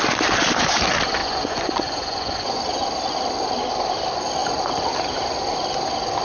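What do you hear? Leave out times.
Steady chorus of insects at the riverside, a continuous high shrill tone with a lower hum beneath.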